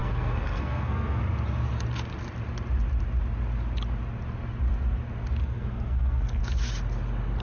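A person chewing a bite of pizza close to the microphone, with a few small clicks, over a steady low outdoor rumble.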